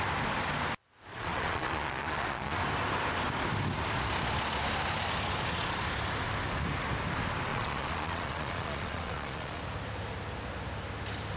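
Road traffic passing close by: a steady rush of tyre and engine noise from cars and a van. The sound cuts out briefly about a second in, and a thin high whine is heard for a couple of seconds near the end.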